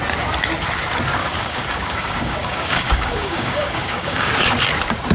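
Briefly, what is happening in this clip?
Large knife cutting and scraping cooked meat off a beef leg bone: scattered soft scrapes and clicks.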